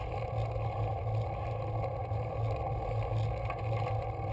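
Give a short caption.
Steady, even rumbling noise of a road bicycle climbing a rough, gravelly mountain road, with no breaks or distinct knocks.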